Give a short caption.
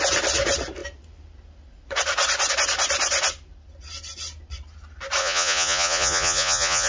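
Sanding sponge rubbed back and forth by hand over hardened brown CA glue filling knot holes in a wooden board, smoothing the fill flush.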